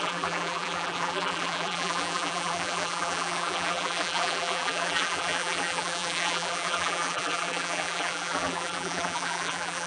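Jet engines of a Boeing 737-800 airliner running at low taxi thrust as it rolls on the ground: a steady rushing hiss with a faint high whine.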